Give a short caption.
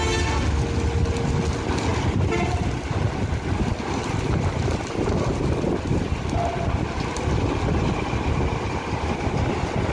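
Buses and a truck driving off a ferry ramp onto the landing, their diesel engines and tyres making a continuous low rumble.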